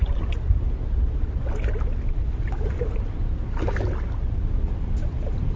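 Shallow river water sloshing and splashing as a person wades in barefoot, in several separate splashes, over a steady low wind rumble on the microphone.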